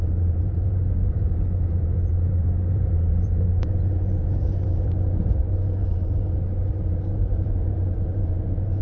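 Car engine and tyre noise heard inside the cabin while driving at a steady speed: an even, steady low rumble.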